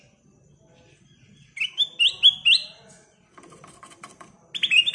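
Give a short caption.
Ruby-throated bulbul (kutilang emas) singing.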